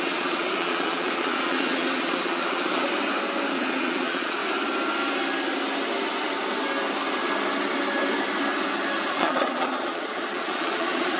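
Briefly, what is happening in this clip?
Kobelco SK200 hydraulic excavator's diesel engine working steadily under load while it digs wet mud.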